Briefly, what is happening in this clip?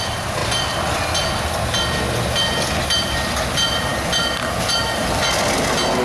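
Diesel switcher locomotive moving slowly with its engine rumbling.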